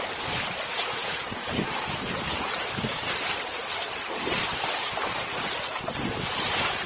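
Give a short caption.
Wind on the microphone over water splashing along the hull of a sailboat under way, with irregular low wind thumps.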